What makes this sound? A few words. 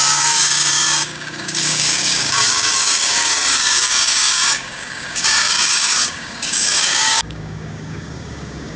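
angle grinder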